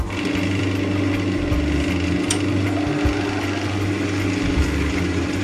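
Small wood lathe spinning a wooden disc while a turning chisel cuts across its face: a steady scraping cut that starts about half a second in, with a steady hum under it.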